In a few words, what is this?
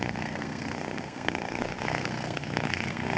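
cat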